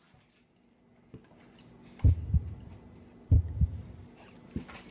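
Two pairs of loud, dull low thumps about a second apart, over a faint steady hum.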